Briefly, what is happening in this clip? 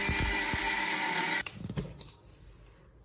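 Electric mixer grinder running at full speed, its motor grinding dry roasted spices into a coarse powder with dense rattling of the pieces in the steel jar.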